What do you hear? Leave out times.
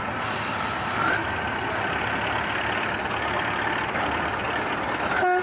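Heavy diesel engines of a K-700 Kirovets tractor and a stuck off-road truck running under load as the tractor takes up the tow chain.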